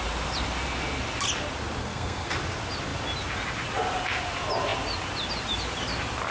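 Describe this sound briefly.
Songbirds calling: a few short, high chirps.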